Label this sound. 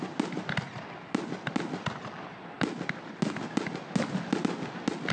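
fireworks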